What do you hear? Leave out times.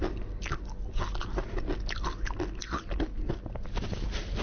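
Close-miked ice eating: frozen matcha-coated ice balls crunching and cracking as they are bitten and chewed, many sharp crunches in quick, irregular succession.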